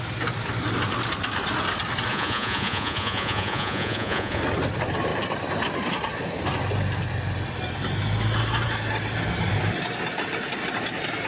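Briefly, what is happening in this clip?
Heavy diesel earthmoving machine working, its engine running with a steady noisy din throughout.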